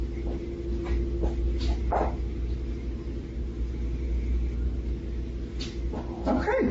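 Light knocks of glass canning jars being gripped with a jar lifter and set down on a towel, over a steady low hum. About six and a half seconds in, a short whimper-like cry that bends up and down in pitch.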